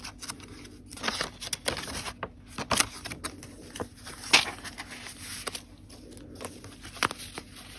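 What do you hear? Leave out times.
Paper and card rustling and crinkling as the pages of a handmade paper journal are turned and a card is handled.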